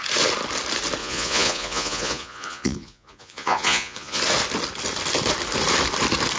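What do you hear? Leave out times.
Plastic poly mailer bag being ripped open and crinkled by hand, a steady rustling crackle.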